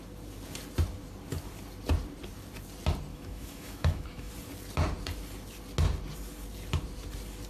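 Soft biscuit dough being kneaded by hand on a benchtop: a dull thud roughly once a second as the dough is pushed down and turned, the two loudest a little past the middle.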